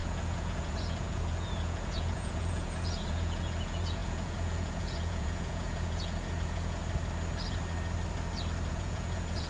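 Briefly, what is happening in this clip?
Road vehicles, a lorry and a van, idling in a queue at a closed level crossing: a steady low engine hum.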